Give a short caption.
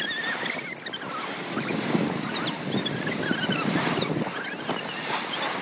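Small sea waves breaking and washing up a sandy beach in repeated surges, with wind buffeting the microphone.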